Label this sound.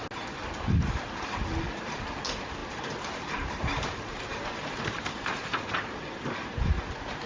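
rain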